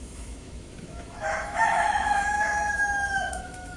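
A rooster crowing once: one long call of about two and a half seconds that starts about a second in and sags in pitch as it fades near the end.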